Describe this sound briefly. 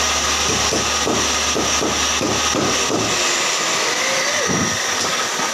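Woodshop machinery running with a steady hum and hiss.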